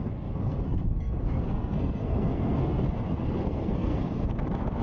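Airflow buffeting the microphone of a paraglider in flight: a steady, heavy rumble of wind noise, with faint short high beeps now and then.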